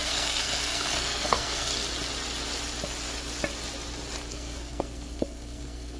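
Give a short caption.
Oil-fried onions and celery sizzling as they are scraped from a hot pan into a simmering pot of stew.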